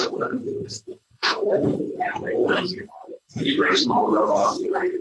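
Indistinct conversation: muffled voices talking in several runs with short pauses, the words not clear.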